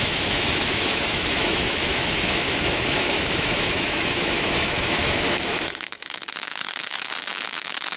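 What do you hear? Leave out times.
Summer Time ground fountain firework spraying sparks with a steady, loud hiss.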